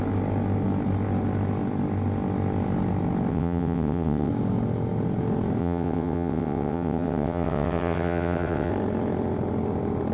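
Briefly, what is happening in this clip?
Suzuki GSX single-cylinder motorcycle engine running through a Pro Liner short aftermarket exhaust while riding, the note climbing and dropping several times as the throttle is opened and closed. The exhaust is loud and aggressive but not well muffled.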